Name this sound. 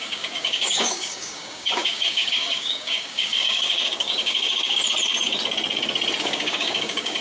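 model steam locomotive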